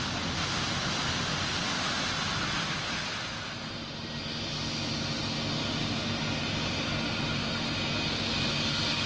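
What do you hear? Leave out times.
Airbus A319's IAE V2500 turbofan engines running at taxi power, a steady jet whine over a low hum.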